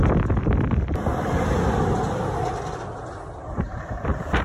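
Wind buffeting the phone's microphone over the rumble of a loaded car-transporter lorry passing close by, the rumble fading over the first few seconds, with a few sharp gusts near the end.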